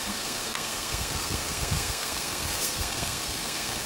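Steady outdoor background hiss with light rustling, and one sharp click a little under a second in.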